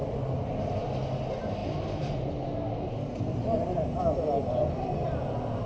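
Voices talking in the background over a steady low rumble and hum, with a few clearer words near the end.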